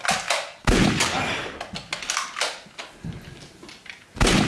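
Sharp clicks of a Nerf blaster being handled, with two loud shot-like bangs, one about a second in and one near the end.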